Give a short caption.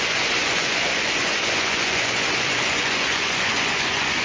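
Pea-sized hail falling steadily: a dense, even hiss of countless tiny pellet impacts that does not let up.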